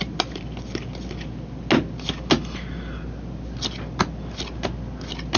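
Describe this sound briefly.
Contenders football trading cards being flipped one by one through a hand-held stack: faint, irregular clicks and snaps of card edges.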